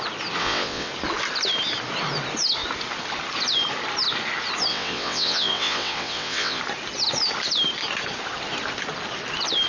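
Small birds calling: short, high whistled notes that slide downward, repeating about once or twice half a second in little runs, with a few soft clicks.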